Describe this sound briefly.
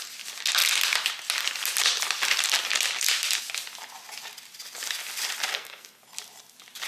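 Plastic zip-top bag crinkling and rustling in irregular bursts as biscuits are put into it from a glass bowl, with a few sharp clicks.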